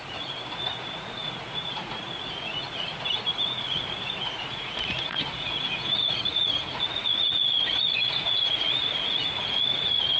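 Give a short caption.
LEGO train passing on plastic track: a high, wavering whine builds in loudness.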